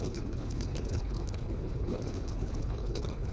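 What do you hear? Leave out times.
Wind rushing over the microphone of a handlebar-mounted camera on a road bike riding at speed, with the tyres hissing on coarse asphalt. Frequent small rattles and clicks from the bike and mount jolting over the rough surface.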